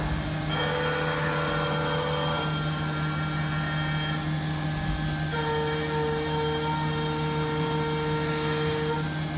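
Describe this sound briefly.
1996 FADAL VMC 4020 CNC mill's spindle running steadily at 10,000 rpm while a 3-flute end mill faces off a metal block at 150 inches a minute, under coolant spray.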